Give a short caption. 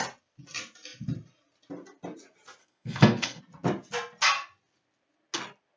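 Hands opening a metal trading-card tin: crinkling wrapper, with the tin and the packs inside knocking and scraping. It comes as a string of short, sharp noises.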